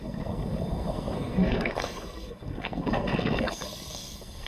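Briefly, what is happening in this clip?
Scuba diver's regulator breathing heard underwater.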